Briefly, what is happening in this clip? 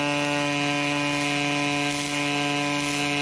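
Pulsed MIG arc welding aluminum with 4043 wire: a steady buzzing hum at one even pitch with a hiss over it, without a break.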